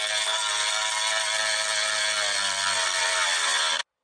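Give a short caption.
Handheld rotary tool with a sanding drum running at high speed against a rusty metal ring, sanding off rust and old paint, its whine wavering and sagging as the load changes.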